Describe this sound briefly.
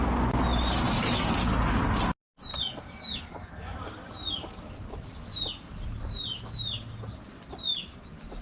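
Bird chirping.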